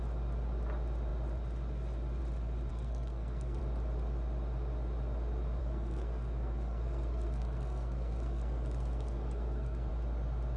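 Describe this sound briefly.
A steady low background hum, with faint crinkling and squishing as clear plastic wrap is laid over wet acrylic paint and pressed down by hand.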